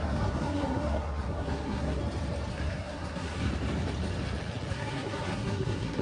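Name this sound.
freight train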